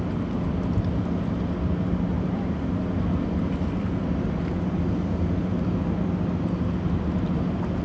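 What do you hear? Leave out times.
Steady low hum of a large ship's engines carrying across the water, with light wind on the microphone.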